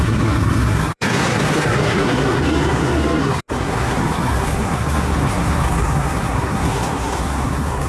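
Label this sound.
background rumble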